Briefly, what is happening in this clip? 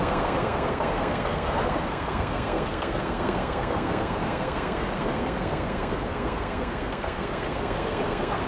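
Whitewater rapids rushing close around a raft.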